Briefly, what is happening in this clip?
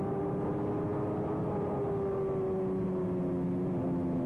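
Engine of a 350 Superbike-class race motorcycle, heard onboard. It holds a steady note.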